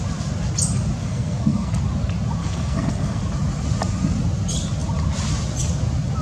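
Steady low rumble of outdoor background noise, with a few short, high squeaks about half a second in and twice near the end.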